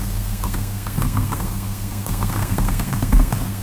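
Typing on a computer keyboard: scattered, irregular key clicks over a steady low hum.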